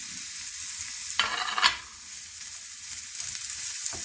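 Chopped onions sizzling steadily in olive oil in a small non-stick frying pan, as a spatula stirs and scrapes through them, loudest about one and a half seconds in, with a few light clicks of the spatula against the pan near the end.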